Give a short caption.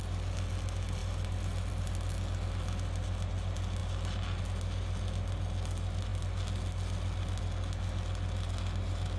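A stick welding arc crackling steadily as a 1/8-inch electrode burns in on light gauge steel, with a steady low hum underneath.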